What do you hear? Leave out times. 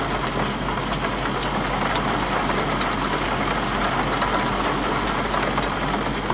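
Steady rain falling on a small camper van, heard from inside, over the constant hum of the van's air conditioner.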